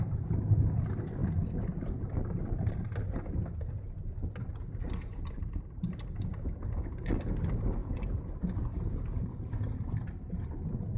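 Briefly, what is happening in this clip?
Car driving along a gravel track, heard from inside the cabin: a steady low rumble of engine and tyres, with frequent small clicks and ticks of gravel under the wheels.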